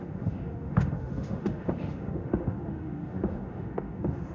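Distant fireworks popping irregularly, about a dozen sharp cracks, the loudest about a second in and near the end, over a steady low rumble.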